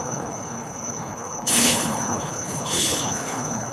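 Crickets chirring steadily in one high, even tone. A short burst of hiss comes about two seconds in and a softer one about a second later.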